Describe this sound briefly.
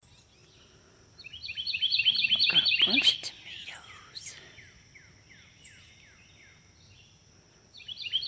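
A songbird singing in three bursts of rapid, evenly repeated high chirps.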